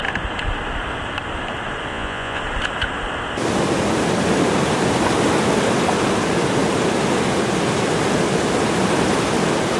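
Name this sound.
river rapids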